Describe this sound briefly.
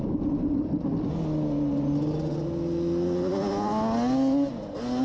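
Yamaha Banshee ATV's two-stroke twin engine running under way on a dirt trail, its pitch rising and falling with the throttle.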